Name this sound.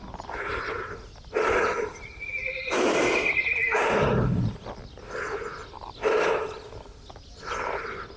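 breathing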